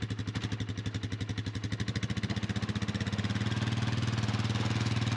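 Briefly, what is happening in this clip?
Engine running steadily.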